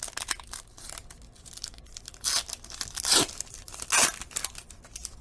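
Foil wrapper of a Panini Court Kings basketball card pack crinkling and being torn open by hand, with two louder rips in the second half.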